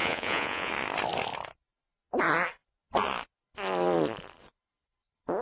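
A string of fart sounds: one long, noisy fart lasting nearly two seconds, then four short ones with gaps between them. The one about three and a half seconds in falls in pitch.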